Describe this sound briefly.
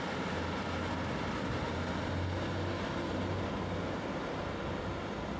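Class 156 Sprinter diesel multiple unit running along the line, the drone of its underfloor Cummins diesel engines mixed with the rumble and hiss of wheels on rail.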